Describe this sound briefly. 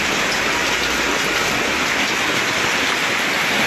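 Hailstorm: hailstones and rain falling steadily and hard, a dense, even patter of ice hitting parked cars and the street.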